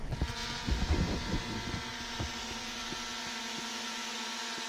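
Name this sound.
drone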